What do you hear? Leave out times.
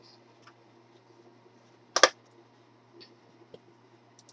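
Scattered small clicks and taps.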